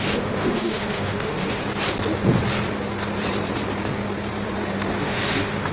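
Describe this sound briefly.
Fingers rubbing and pressing paper cut-outs flat onto a journal page: faint, scattered paper rustling and scratching.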